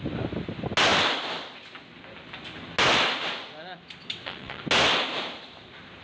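Three handgun shots about two seconds apart, each ringing out briefly in the reverberant hall of an indoor shooting range.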